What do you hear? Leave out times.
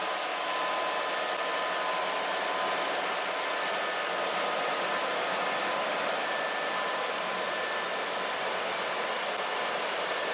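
A lash-up of CN diesel freight locomotives rolling past close by.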